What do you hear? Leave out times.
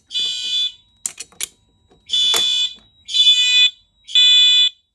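Fire alarm horn-strobes (System Sensor SpectrAlert Advance P4R, Wheelock MT and an FCI multitone horn-strobe) sounding the temporal-three evacuation pattern: three short horn blasts, a pause.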